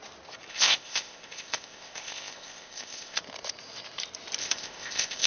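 Layers of adhesive tape being peeled off a wrapped wiring bundle by hand, crackling and crinkling in short irregular rips, with one louder rip about half a second in.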